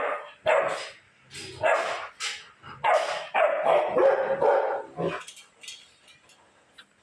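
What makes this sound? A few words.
dog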